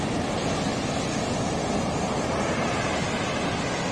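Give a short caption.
Surf breaking on a beach, a steady roar of waves, with wind rumbling on the microphone.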